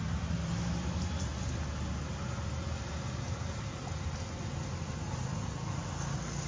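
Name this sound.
background rumble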